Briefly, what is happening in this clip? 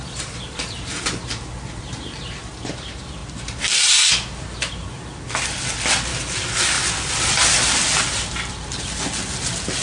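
3M pre-taped plastic masking film rustling and crinkling as it is unrolled off the roll and pressed onto the motorhome.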